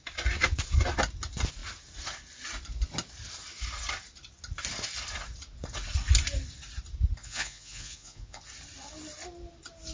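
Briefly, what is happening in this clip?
Wet mud plaster being scraped and patted onto a mud wall with a hand trowel and bare hands: irregular, fairly faint scrapes and soft knocks.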